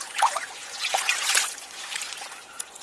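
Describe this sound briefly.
Water splashing and trickling as salad leaves are stirred and mixed by hand in a plastic barrel of water.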